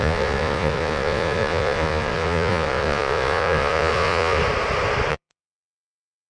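A freight train passing on a viaduct, a steady noise mixed with wind on the microphone, cutting off suddenly about five seconds in.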